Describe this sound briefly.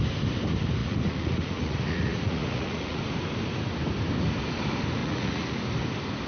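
Rough sea waves breaking and splashing against flat rock ledges.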